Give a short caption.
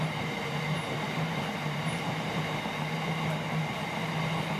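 A diesel train running steadily for most of the stretch, its engine note holding level.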